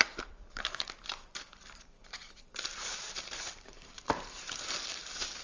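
Plastic wrapping and cardboard packaging rustling and crinkling as items are handled out of a box, with scattered light clicks at first and denser crinkling from about halfway, plus a couple of sharper knocks.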